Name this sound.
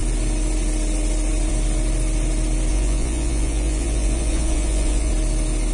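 boat engine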